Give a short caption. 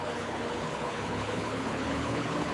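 Zamboni ice resurfacer running steadily: an engine hum over a constant noisy wash.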